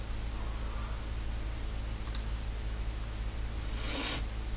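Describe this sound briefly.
Scattered single computer mouse clicks, about nine spread unevenly, over a steady low electrical hum.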